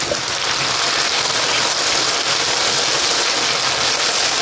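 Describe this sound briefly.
Diced potatoes frying in oil in a tagine.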